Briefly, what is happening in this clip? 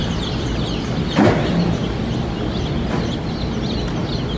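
A crowd of newly hatched Bielefelder chicks peeping continuously, a dense overlapping chorus of short high cheeps. A few sharp knocks stand out now and then.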